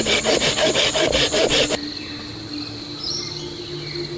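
Rapid rhythmic rasping strokes, about seven a second, lasting about two seconds before stopping abruptly. Insects buzz faintly behind it.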